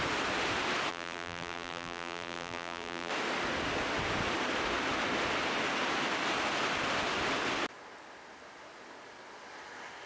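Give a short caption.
Steady wash of Gulf surf breaking on a sandy beach.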